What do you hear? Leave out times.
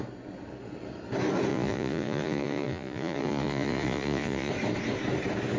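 Gas blowtorch burning steadily while singeing lamb necks.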